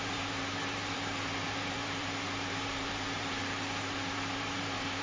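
Steady low hum with a faint hiss: room tone.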